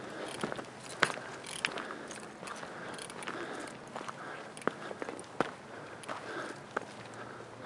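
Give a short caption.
Footsteps on loose rocky gravel: an irregular series of crunches and sharp clicks as someone walks over the stony trail.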